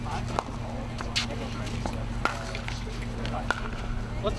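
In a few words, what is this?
pickleball paddle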